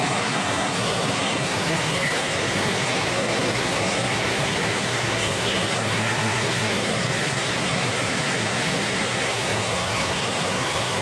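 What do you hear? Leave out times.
Steady road traffic noise.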